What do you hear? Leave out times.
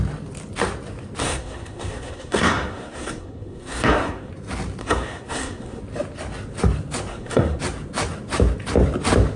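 Chef's knife slicing lettuce on a wooden cutting board: irregular strokes, each a crunch of leaves ending in a knock of the blade on the board.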